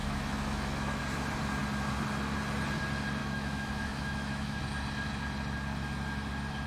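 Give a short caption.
Grimme Tectron 410 self-propelled potato harvester and a New Holland tractor working side by side, their diesel engines running steadily under load with a thin, steady whine above the drone.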